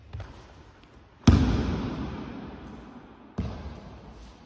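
A person thrown onto tatami-style judo mats: a loud breakfall slap and body thud about one and a half seconds in, echoing in the large hall, then a second, quieter thud about two seconds later as he is taken down and pinned. A light knock of a stamping foot comes just before.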